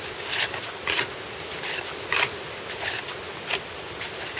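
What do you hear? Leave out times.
A stack of 1992 Upper Deck baseball cards being flipped through by hand: a string of faint, separate flicks and slides of card stock as each card is moved across the stack.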